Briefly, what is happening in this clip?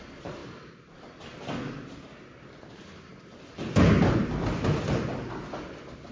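Kickboxing sparring.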